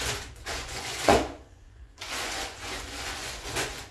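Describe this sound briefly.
Food packets rustling and knocking as they are stacked into a fridge-freezer's freezer compartment.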